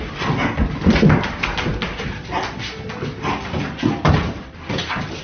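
Siberian huskies, an adult and its seven-week-old puppies, playing rough: short yips and whines among scuffles, with a few sharp thumps about one and four seconds in.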